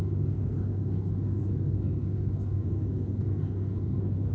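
Steady cabin drone of an ATR 72-600 in flight: its Pratt & Whitney PW127M turboprops and six-bladed propellers give a loud, even low hum over a deep rumble.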